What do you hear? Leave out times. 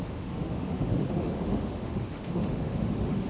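Thunder rumbling in long rolling swells under falling rain.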